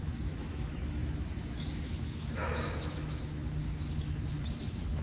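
Outdoor ambience: insects trilling steadily at a high pitch, with short faint chirps over a low rumble of wind. A brief rustle about two and a half seconds in.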